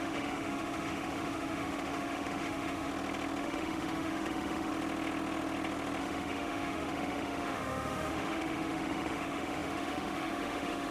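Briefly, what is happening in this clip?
John Deere 1-series subcompact tractor's three-cylinder diesel engine running steadily at idle.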